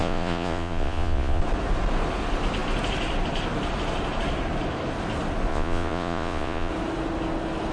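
Hanging roller concrete pipe machine running, a steady mechanical rumble and rattle with no pauses. A faint steady hum joins near the end.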